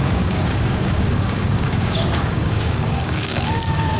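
Chicken wings deep-frying in a large wok of hot oil: a steady sizzling and bubbling, stirred by a wire spider, with a low rumble underneath and a brief clatter about three and a half seconds in.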